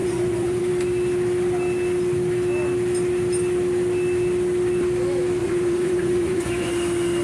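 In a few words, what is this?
machinery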